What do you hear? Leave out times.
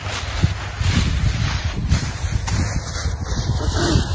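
Wind rumbling on the microphone outdoors, with irregular footsteps and rustling in dry grass.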